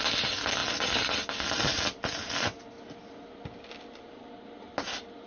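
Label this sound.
welder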